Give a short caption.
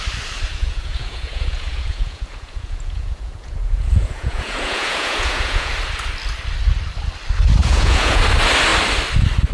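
Sea water sloshing and splashing around a camera held at the water's surface, heard as a loud, choppy rumble.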